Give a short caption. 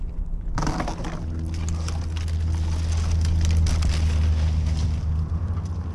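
Dead elm branches being worked off in the crown: wood cracking and breaking, with scraping and rustling of limbs and leaves.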